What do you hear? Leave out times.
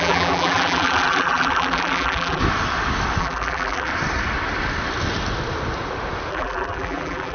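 Twin-engine jet airliner's engines running at takeoff power as it climbs away overhead.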